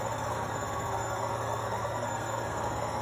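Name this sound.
washing machine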